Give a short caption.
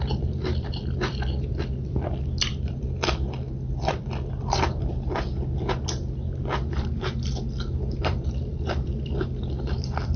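Close-miked eating: a steady run of crisp crunching bites and chewing of fried milkfish and fresh greens, over a low steady hum.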